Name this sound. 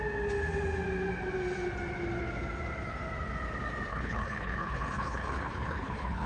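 fire engine siren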